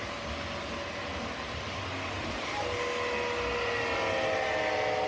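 O scale model trains running on the track, a steady rumble of wheels and motors. About two and a half seconds in, the blue Conrail diesel locomotive passes close and a chord of steady, slightly falling tones sounds for about three seconds, the horn from its sound system.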